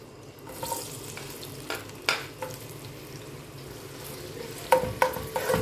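Sliced onions sizzling in hot ghee in an aluminium pot, a steady frying hiss. A metal spoon stirs them, knocking and scraping against the pot a few times near the end.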